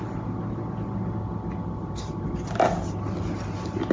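Light knocks and clicks of bottles being handled: one short knock about two-thirds through and a few quick clicks near the end, over a quiet steady low hum.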